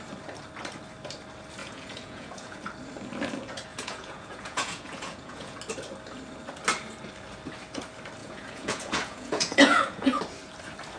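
Leonberger eating meat off a hand-held plastic plate: wet chewing and licking with scattered clicks and knocks of teeth and tongue against the plate, and a louder cluster of noise about nine seconds in.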